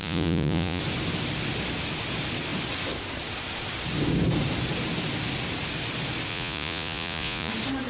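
Steady rain with low rumbles of thunder that swell about half a second in and again about halfway through.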